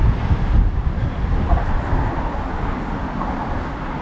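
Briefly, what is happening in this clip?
Wind buffeting the microphone of a bicycle being ridden into a headwind, mixed with road traffic noise.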